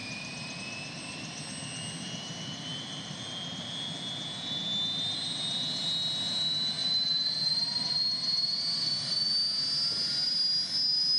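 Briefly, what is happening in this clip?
Bell Huey helicopter's Lycoming T53 turboshaft engine starting up: a turbine whine climbs steadily in pitch as the engine spools up, over the growing rush of the main rotor beginning to turn.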